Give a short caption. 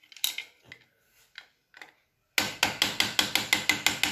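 Small hammer tapping on a tool set into a broken, seized spark plug in a Hero Splendor's cylinder head to work its threads loose.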